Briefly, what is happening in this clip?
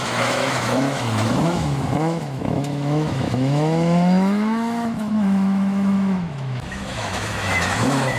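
Rally cars, among them Volvo 240s and a BMW 3 Series, passing one after another at speed, their engines revving hard and dropping back at gear changes and lifts, several times over. Tyre and gravel noise runs under the engines.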